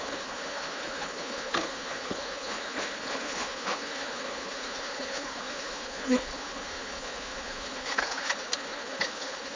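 Honey bees from an open hive buzzing steadily in a massed drone, with a few light clicks and knocks scattered through it.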